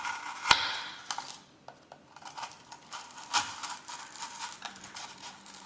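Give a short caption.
Spyderco Delica folding knife slicing through corrugated cardboard: scratchy cutting strokes broken by several sharp clicks.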